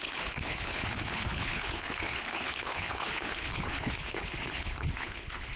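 A group of people applauding, a dense patter of hand claps that holds steady and eases off a little near the end.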